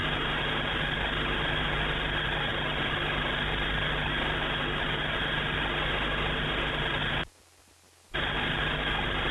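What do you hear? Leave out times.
A steady droning hum with hiss.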